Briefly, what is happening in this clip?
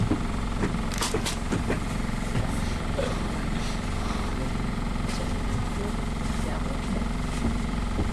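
Double-decker bus engine heard from inside the upper deck.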